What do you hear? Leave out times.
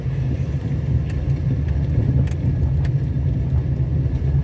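A vehicle driving along a rough dirt track, its engine giving a steady low rumble.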